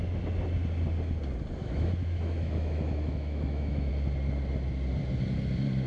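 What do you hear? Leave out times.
Yamaha MT-09 motorcycle's three-cylinder engine heard from the rider's seat while riding a twisty road, its pitch holding.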